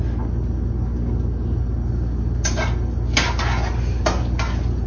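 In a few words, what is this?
tongs and pan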